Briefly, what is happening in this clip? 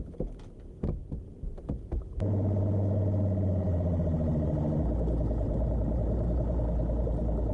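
Scattered knocks and clicks over a low rumble.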